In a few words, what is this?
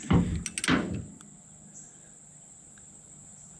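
ratchet wrench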